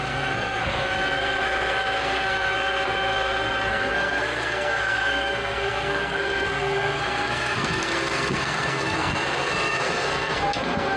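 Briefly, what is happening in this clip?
Heavy truck engine sound slowing and falling in pitch.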